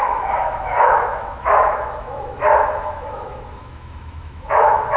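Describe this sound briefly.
A kennelled shelter dog barking.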